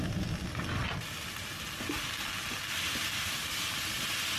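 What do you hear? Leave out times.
Diced vegetables and minced pork sizzling in a nonstick wok while being stirred, with a few sharp knocks of the spatula against the pan.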